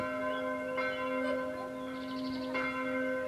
Niedertiefenbach - church bells and village ambience
church bell at 8pm, village sounds
(Sony PCM D50)
3 July, 20:05